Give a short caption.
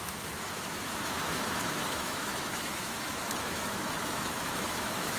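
Heavy rain falling steadily, with water streaming off the roof edge.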